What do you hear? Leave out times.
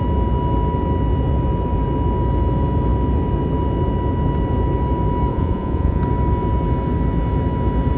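Jet airliner cabin noise during the climb after takeoff: a steady roar of the engines and airflow, with a constant thin whine on top.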